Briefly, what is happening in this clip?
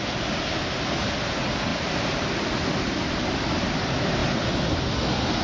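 Sea waves surging in and breaking over shoreline rocks, a steady wash of surf.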